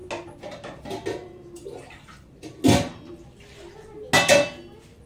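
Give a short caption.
Metal kitchen utensils and dishes clattering a few times: separate clinks and knocks.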